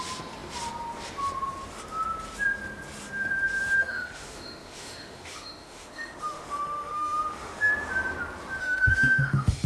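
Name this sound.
whistling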